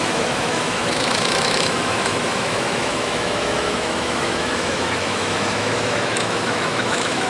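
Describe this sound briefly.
Vintage pulling tractor's engine idling steadily.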